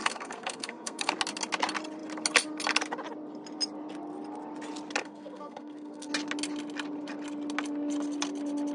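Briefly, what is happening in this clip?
Ratchet with a 10 mm socket clicking in short runs as bolts are backed out, with metal tools and small parts clinking.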